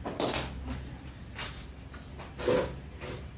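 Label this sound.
bicycle parts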